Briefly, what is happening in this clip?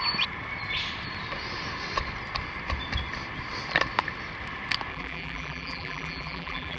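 Outdoor bush ambience: birds calling over a steady high background drone, broken by a few brief clicks and rustles.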